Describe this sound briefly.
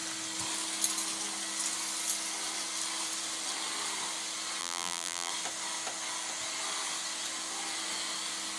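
Vacuum cleaner running steadily on carpet with a floor tool, a steady motor hum under a hiss.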